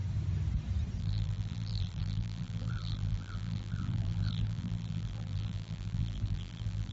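Birds calling in short chirps, a run of four about three seconds in and more scattered high chirps later, over a low rumble of wind on the microphone.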